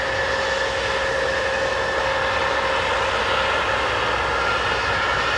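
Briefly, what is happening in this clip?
Distant diesel locomotives of a passing work train, a steady engine drone with a whine that slowly grows louder.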